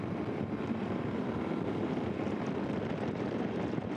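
Heavy wind buffeting on the microphone of a rider on a BMW R 18 Bagger at road speed: a steady, dense rush of wind and road noise.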